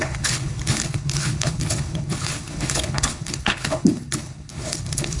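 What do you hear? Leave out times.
Wood fire crackling and popping in a small steel camping stove, with irregular sharp snaps over a low steady rush. Now and then wood knocks and scrapes as a stick prods the burning logs.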